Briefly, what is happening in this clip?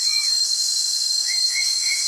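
Nature ambience: a steady, high-pitched insect chorus.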